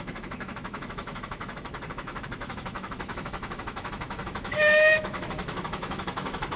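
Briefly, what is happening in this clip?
Narrow-gauge steam locomotive working a passenger train past at speed, its fast exhaust beats growing louder as it approaches and passes.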